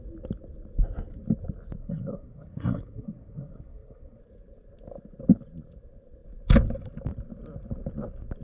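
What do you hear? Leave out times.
Muffled underwater sound through an action camera's waterproof housing: low rumbling water movement with scattered knocks and clicks.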